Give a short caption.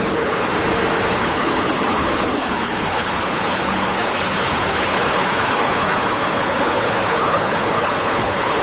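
Steady rumble and rushing noise of a car moving slowly, heard from inside, with a faint steady high tone running under it.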